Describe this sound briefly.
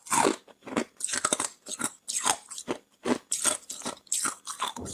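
Hard clear ice being bitten and chewed.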